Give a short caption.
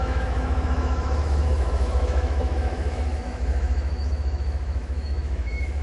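MBTA commuter rail train pulling out past the platform.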